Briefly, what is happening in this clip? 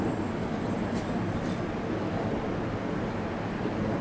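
Steady low rumble of a moving boat, engine and water noise running evenly without a break.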